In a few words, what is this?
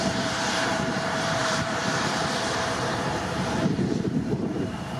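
jet engine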